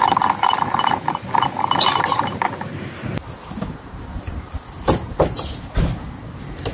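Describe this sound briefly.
Light clinks and clicks of the plastic oil filter housing cap on a VW 1.9 TDI engine being unscrewed by hand and lifted out.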